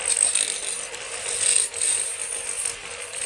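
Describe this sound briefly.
Factory machinery running with rapid mechanical clicking and rattling over a steady hum.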